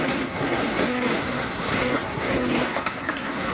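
Industrial sewing machines running in a garment workshop: a dense mechanical noise with a motor hum that starts and stops in short runs, about once a second.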